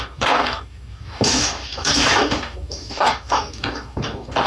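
A metal spoon scraping and knocking in a stainless steel mixing bowl while scooping a wet meat filling into foil baking pans. It comes as a string of short, irregular clatters and scrapes over a steady low hum.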